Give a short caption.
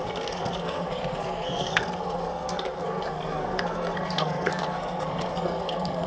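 Drinking-fountain bubbler jet running steadily and splashing onto the stainless-steel grate basin, with small drips and ticks of water. The audio is slowed down along with the picture.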